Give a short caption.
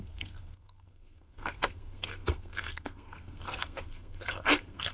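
Close-miked chewing of sushi such as salmon nigiri, with dense, irregular wet mouth clicks and squelches.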